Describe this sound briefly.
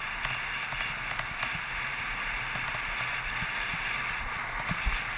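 Skis sliding over packed, groomed snow: an even scraping hiss that builds louder as the skier picks up speed, with wind rumbling on the microphone and a few sharp knocks.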